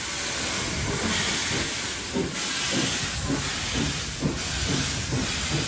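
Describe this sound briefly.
Steam hissing loudly from the C17 974 steam locomotive.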